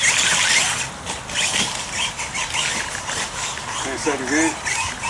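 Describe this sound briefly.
Radio-controlled monster truck driving through mud, its motor and gears whining and rising and falling in pitch as the throttle is worked.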